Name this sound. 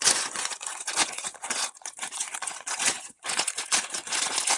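packaging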